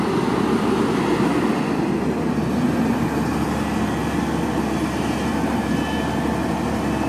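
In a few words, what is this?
excavator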